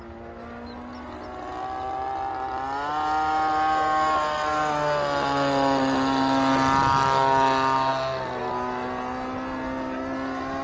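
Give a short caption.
The small two-stroke petrol engine (CRRC Pro GF26i) of a quarter-scale Yak 54 RC aerobatic plane, running in flight. Its pitch and loudness rise and fall several times as the plane manoeuvres and passes overhead.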